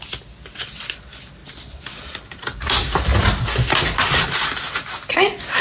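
Paper banknotes being handled and tucked into a binder cash envelope: soft, crisp flicks and rustles of bills, growing into a louder flurry of rustling with low bumps about two and a half seconds in.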